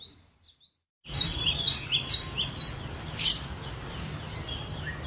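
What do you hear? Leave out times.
Cinereous tit (glatik batu) singing: repeated phrases of quick, high, downward-slurred whistled notes, four to six to a phrase, with short pauses between phrases, over a low steady hum.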